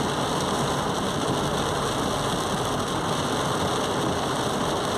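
Heavy rain falling on a car as it drives through water running across a flooded street, with the car's engine and tyres underneath, heard from inside the cabin. Steady throughout.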